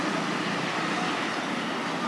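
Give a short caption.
Steady, even rushing background noise of road traffic, with no distinct events standing out.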